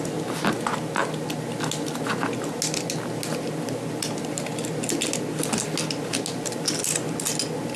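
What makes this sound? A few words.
toy parts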